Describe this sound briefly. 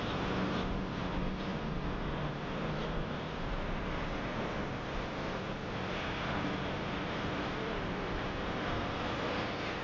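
Outboard motor of a center-console boat running steadily as the boat cruises past, with the rush of water and wake along the hull.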